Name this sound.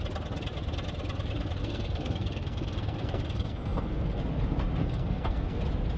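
diesel train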